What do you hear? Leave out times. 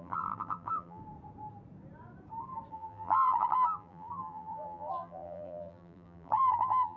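Zebra doves (perkutut) cooing.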